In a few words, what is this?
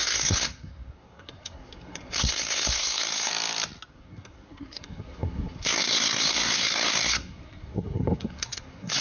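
impact driver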